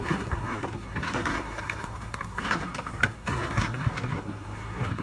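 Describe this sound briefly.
JCB 3DX backhoe loader's diesel engine running steadily while its bucket digs and scrapes through broken rock, with irregular clattering and grinding of stone against the steel bucket.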